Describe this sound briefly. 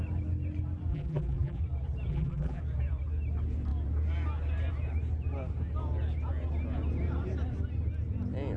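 A car engine idling with a steady, deep rumble, with indistinct voices over it.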